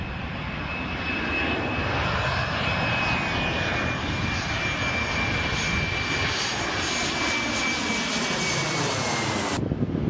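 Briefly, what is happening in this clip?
Boeing 737-400's CFM56 turbofan engines passing low overhead on final approach: a high fan whine that grows louder and drops slightly in pitch as the jet goes over, above a rushing roar with a sweeping, phasing quality.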